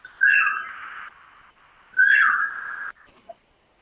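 Whiteboard marker squeaking across the board in two strokes, one about half a second in and one just after two seconds. Each is a high squeal over a scratchy hiss, lasting about a second.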